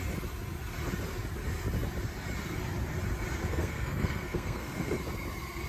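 Container freight train's wagons passing close at speed: a loud, steady rumble with a dense clatter of wheels on the rails.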